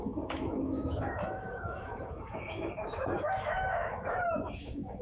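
Sharp snips of scissors cutting bonsai branches, the clearest near the end, over faint chickens clucking and crowing in the background.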